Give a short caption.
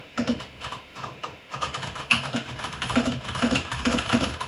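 Continuous fast typing on an IQUNIX A80 mechanical keyboard with Gateron Yellow linear switches and its stock spacebar: a dense run of key clacks broken by a few short pauses.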